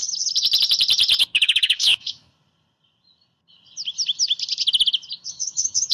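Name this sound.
songbird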